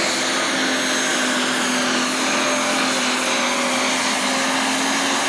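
Super stock pulling tractor's turbocharged diesel engine at full throttle, dragging the weight sled. It holds one steady, loud note throughout, and the note shifts only at the very end as the pull stops.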